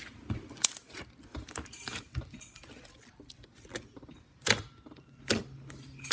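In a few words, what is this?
slime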